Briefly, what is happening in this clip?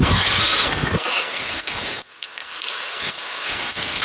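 Hychika 12 V cordless drill boring a small pilot hole through a hardwood handle block, its motor run in stop-start bursts.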